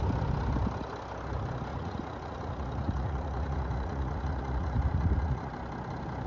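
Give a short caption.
1993 Mack RD688S dump truck's diesel engine idling steadily.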